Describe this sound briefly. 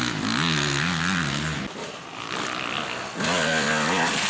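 Dirt bike engines revving and easing off over and over, the pitch rising and falling as they are ridden. The sound changes abruptly several times as different bikes are heard.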